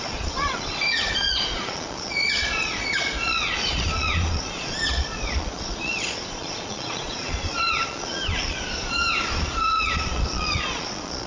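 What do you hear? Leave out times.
Wild birds chirping and singing, many short calls, several of them falling in pitch.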